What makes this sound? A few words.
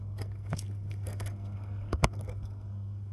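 camera handling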